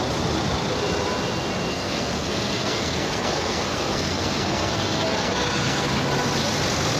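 Steady city street traffic noise, with a low steady hum coming in about five and a half seconds in.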